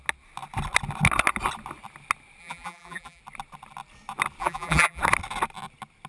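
Water sloshing and splashing against the hull of a jet ski sitting with its engine off, with scattered sharp clicks and knocks. Two louder bouts of splashing come about half a second in and about four and a half seconds in.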